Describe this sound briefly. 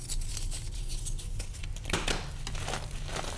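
Lumps of gym chalk crunching and crumbling between the fingers: a dense crackle of small snaps.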